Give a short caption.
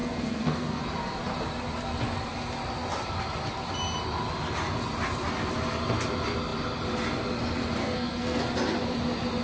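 Steady rumbling hum inside a moving glass passenger elevator, with a constant low drone under it.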